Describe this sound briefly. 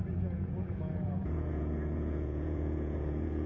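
Race buggy engine running at low revs, with a voice in the background.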